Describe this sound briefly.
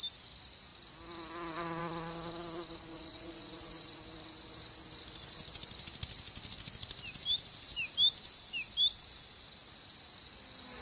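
Grassland insect ambience: a steady, high insect trill.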